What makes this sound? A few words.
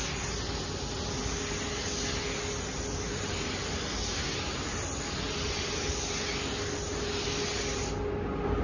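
spray gun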